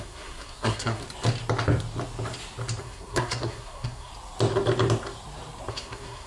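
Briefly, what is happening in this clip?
Irregular metallic clicks, taps and scrapes of a screwdriver and screws at the drum hub of a top-loading washing machine, as a new bearing flange (cruceta) is screwed on and drawn into its seat.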